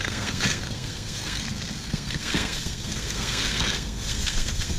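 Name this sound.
wind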